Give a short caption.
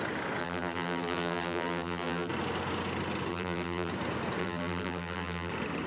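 Heavy military vehicles' engines running steadily as a column of tracked armoured vehicles and a wheeled missile-launcher truck drives slowly past, a continuous loud drone.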